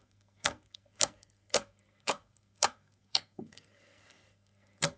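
Fingertips poking into a soft, sticky butter slime, giving a run of short, sharp wet pops about two a second, as air pockets squish out. The pops stop for about a second before two more come near the end.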